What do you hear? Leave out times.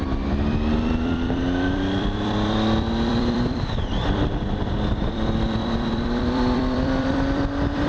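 2016 Triumph Tiger 800 XCA's inline-three engine through a new Leo Vince aftermarket exhaust, heard from the rider's seat. It accelerates through several quick upshifts, pulls steadily, eases off to slow down.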